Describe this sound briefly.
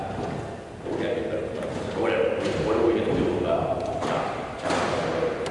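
A man lecturing in a large gym hall, his voice echoing off the hard walls and floor.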